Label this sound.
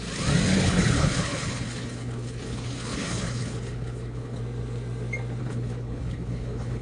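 sewing machine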